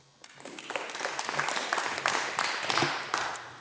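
Members of the parliament clapping in applause: it starts about half a second in, swells, and dies away toward the end.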